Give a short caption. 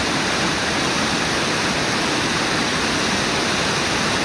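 Brooks Falls and the whitewater rapids below it, rushing steadily and evenly.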